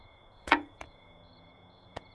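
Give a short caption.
Crickets chirping steadily in pulsing high trills.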